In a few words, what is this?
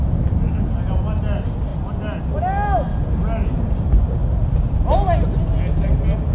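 shouting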